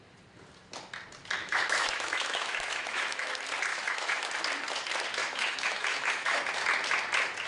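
Audience applauding: a few scattered claps about a second in, swelling into steady applause from many hands.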